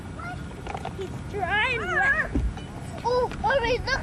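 High-pitched children's voices calling and shouting in short bursts, the words unclear, over a low steady rumble.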